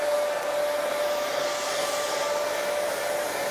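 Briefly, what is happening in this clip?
Hair dryer running continuously: a steady rush of air with a constant whine from the motor.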